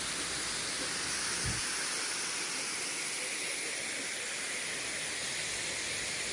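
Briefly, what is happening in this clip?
Waterfall pouring into a pond.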